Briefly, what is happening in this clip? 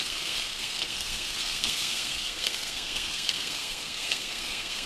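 Heavy rain beating on a moving vehicle's windshield and roof, heard from inside the cab: a steady hiss full of small ticks from the drops.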